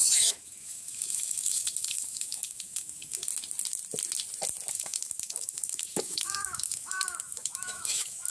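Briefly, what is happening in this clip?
Hot oil sizzling in an aluminium kadai.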